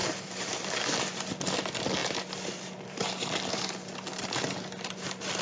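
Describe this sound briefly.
Clear plastic wrap crinkling and rustling as a packaged roll cake is handled and unwrapped, with lots of small crackles that thin out later on.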